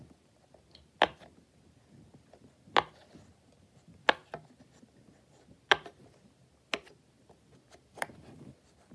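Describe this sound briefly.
Silicone pop-it fidget toy's bubbles being pressed one at a time with the fingers.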